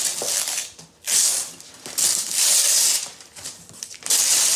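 Wrapping paper being torn off a gift box: four long rips with short pauses between them.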